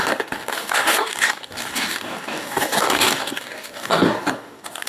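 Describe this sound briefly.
Crinkling and tearing of plastic wrap and foil as a 2017 Bowman Chrome hobby box is unwrapped and its foil card packs are handled and torn open, in irregular handfuls with short pauses.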